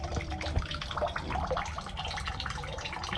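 Water running and splashing steadily, with a continuous fine crackle.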